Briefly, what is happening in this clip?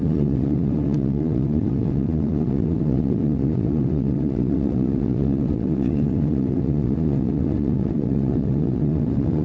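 Steady, loud cabin noise of an Embraer E175 in its climb after takeoff: the rumble of its two GE CF34 turbofans and the rush of air past the fuselage, heard from a window seat.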